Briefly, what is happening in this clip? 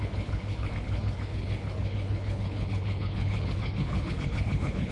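Diesel locomotive's engine running with a low, steady pulsing drone as it hauls a freight train at slow speed.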